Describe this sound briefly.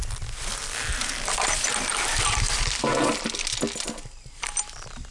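Dry branches rustling and crackling as a PVC hog feeder pipe is dragged out of a brush pile, with the metal chain and swivel on the pipe clinking.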